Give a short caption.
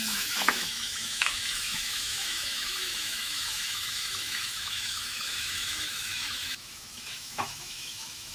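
A metal spoon spreading mayonnaise over a soft burger bun.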